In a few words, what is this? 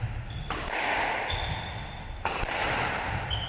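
squash rally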